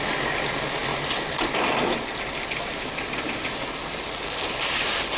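Steady hiss of heavy rain. About one and a half seconds in there is a brief loud rattle at the glass shop door as its roller shade is pulled down.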